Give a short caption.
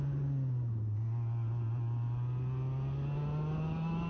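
IAME Leopard 125cc two-stroke TaG kart engine at full race running, heard from the driver's seat, its pitch climbing and falling continuously as the kart accelerates down the straights and lifts for corners.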